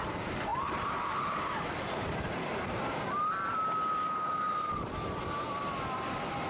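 Intamin suspended catapult coaster train running through its inversions at speed: a steady rush of wind and track noise, with a few long high-pitched tones over it, the longest held about a second and a half near the middle.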